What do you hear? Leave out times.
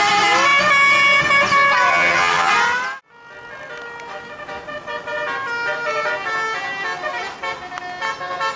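Bus telolet (basuri) horns, several pitched tones stepping from note to note and playing a tune.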